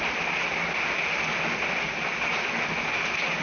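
Steady rain falling: an even hiss with scattered drops ticking close by, one sharper drip shortly after the start and another near the end.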